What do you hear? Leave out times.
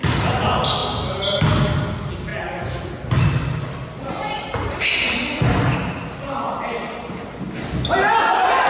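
Indoor volleyball being played in an echoing gym.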